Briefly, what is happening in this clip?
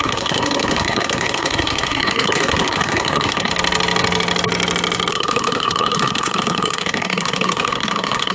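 A motor or engine running steadily with a constant low hum, its upper tones wavering a little at times.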